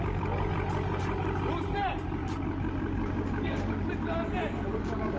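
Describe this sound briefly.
Dodge Charger's V8 idling with a steady low rumble as the car creeps backward, its exhaust freshly worked on at a muffler shop.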